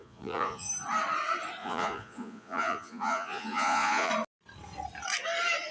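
Pigs grunting and calling in a pig house, a dense run of irregular vocalisations, broken by a brief silence about three-quarters of the way through.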